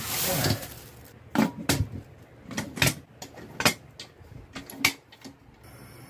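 A steel resin-casting pressure pot being closed: a scraping rustle as the plastic-wrapped bucket is pushed down into the pot, then a run of sharp metal clanks as the lid goes on and its wing-nut clamps are swung up and tightened.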